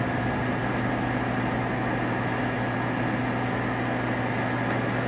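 Electrolux HSPPAN high-speed microwave panini press running in the microwave stage of its cook cycle: a steady low electrical hum over an even rushing noise.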